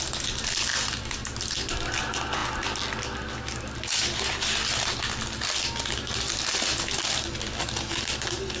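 Foil wrapper of a Panini football trading-card pack crinkling and tearing as it is opened by hand. Irregular sharp crackles come throughout, the loudest about four seconds in.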